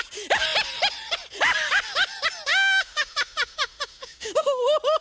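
High-pitched human laughter: a long run of quick 'ha-ha' cackles that waver up and down in pitch, with short breaks between fits.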